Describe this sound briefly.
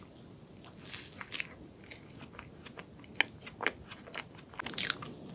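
Close-miked biting and chewing of soft cream-filled roll cake, with frequent sharp mouth clicks throughout.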